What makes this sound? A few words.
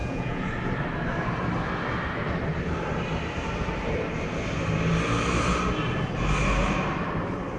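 plastic wrappers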